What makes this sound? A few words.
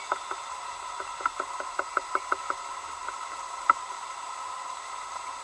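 clicks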